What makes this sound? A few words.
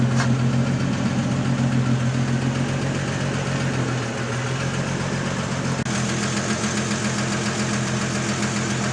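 car engine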